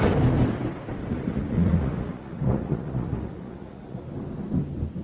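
Rolling thunder with rain, a low rumble that swells and fades; a brief clatter near the end.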